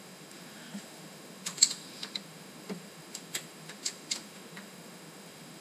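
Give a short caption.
Ratchet wrench clicking in short, irregular runs, with sharp metallic clicks of the tool on a bolt at the trim ram mount of a Mercruiser Bravo II stern drive.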